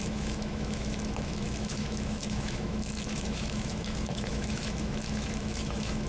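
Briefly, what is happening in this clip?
A fork stirring and mashing a thick, wet chicken-and-refried-bean paste in a plastic bowl: soft squishing and scraping with a few sharper clicks, over a steady low hum.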